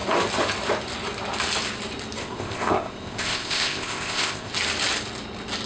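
Plastic wrap crinkling and a cardboard box rustling as a tripod head is slid out of its box and handled. Irregular rustles, with a few sharper clicks.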